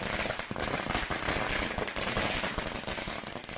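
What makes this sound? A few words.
firecracker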